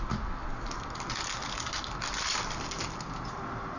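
A stack of trading cards being handled and shuffled in the hand, card stock sliding and flicking against card stock in short scratchy strokes. The strokes are busiest and loudest a little under two and a half seconds in, then die down.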